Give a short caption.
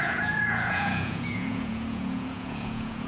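A rooster crowing.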